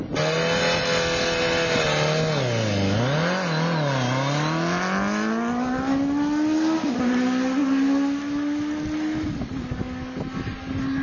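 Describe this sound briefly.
Suzuki Hayabusa's inline-four engine making a quarter-mile drag run.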